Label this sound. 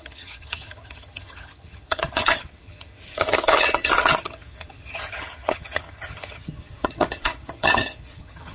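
eggs and water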